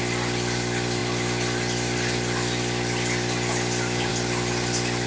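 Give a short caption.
Aquarium pump running steadily: a constant low hum with a stack of overtones over an even hiss of moving water.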